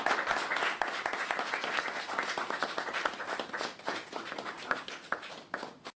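Applause from a small group of people, dense hand claps that stop abruptly near the end; it greets the exchange of a signed agreement.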